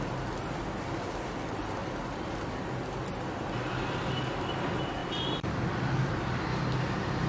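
Steady background noise of road traffic, with a few faint high tones in the middle.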